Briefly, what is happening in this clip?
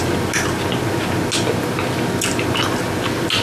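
Close-miked chewing and wet mouth clicks of a man eating saucy barbecue ribs and sucking sauce off his fingers.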